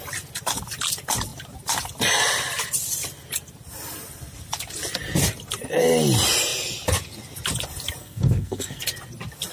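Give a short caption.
Scattered clicks and taps of a hook and fishing line being worked by hand out of a freshly caught skipjack tuna's mouth.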